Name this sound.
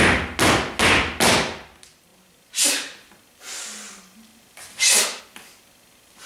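thumps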